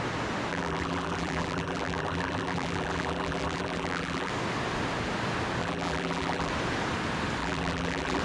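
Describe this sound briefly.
Steady rush of ocean surf washing over the shallows, an even hiss with no breaks.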